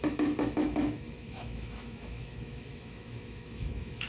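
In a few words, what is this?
plastic container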